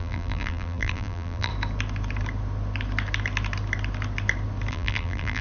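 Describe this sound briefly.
Typing on a Duck Octagon v3 mechanical keyboard fitted with lubed and filmed vintage Cherry MX Black linear switches and SA-profile keycaps.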